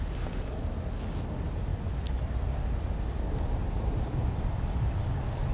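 Steady high-pitched cricket chorus over a low rumble, with a single sharp click about one and a half seconds in.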